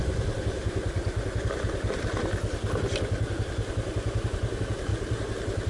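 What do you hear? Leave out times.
Motorcycle engine running with a steady low pulse.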